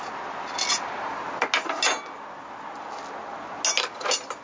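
Chrome metal drum hoop being lifted off a small acoustic drum and laid on a wooden bench, with loose tension rods handled beside it: metal clinking and rattling in a few short clusters, about a second in, around two seconds in, and near the end.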